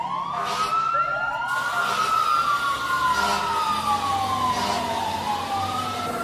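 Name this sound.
siren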